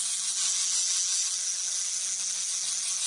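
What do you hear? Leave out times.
Angle grinder grinding the edge of a steel knife blank, its motor whining steadily.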